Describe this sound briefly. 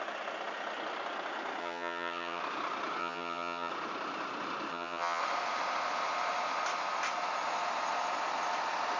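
Diesel buses and coaches running and driving past close by.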